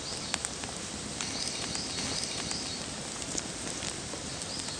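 Wood campfire crackling, with sharp scattered pops. A small bird repeats a short, high, arched note a few times a second, in two runs: one from about one and a half seconds in, and another near the end.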